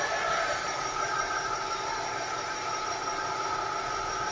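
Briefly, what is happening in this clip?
Belt sander running.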